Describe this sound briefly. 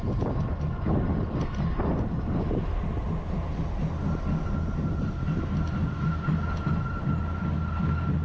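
Wind and road noise from a moving electric bicycle on a street.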